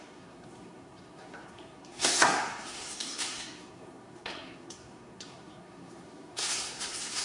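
Kitchen handling sounds: baking paper rustling and crinkling as pieces of baked muesli bar are broken off the slab, with a knife laid down on a wooden chopping board. They come in a few short bouts, the loudest about two seconds in and a longer crinkly stretch near the end.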